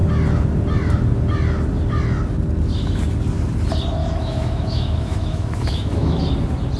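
A crow cawing four times in quick succession, over a low steady drone, with a small bird chirping about twice a second.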